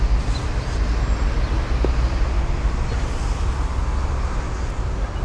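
Steady rumble and hiss of city road traffic, with no single vehicle standing out.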